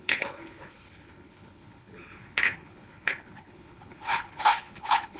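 A few single clinks, then a stainless steel pot of fried taro chips being shaken to toss them in chilli powder and salt: a rhythmic rattle of chips against the pot, about three shakes a second, starting about three and a half seconds in.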